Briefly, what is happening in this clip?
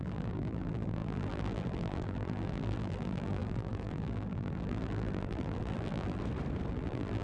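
Skydiving freefall wind rushing over a head-mounted action camera's microphone: a loud, steady, deep buffeting rush.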